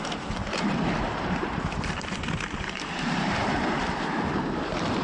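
Small waves washing onto a pebble beach, swelling a few times, with wind on the microphone and scattered light clicks.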